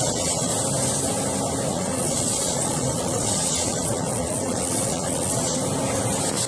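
Steady hum and hiss of a commercial kitchen's ventilation, with irregular rubbing and scraping noises that swell every second or so.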